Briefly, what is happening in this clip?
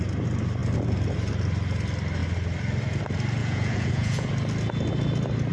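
Motorcycle engine running steadily at low road speed, a constant low hum with road and wind noise over it.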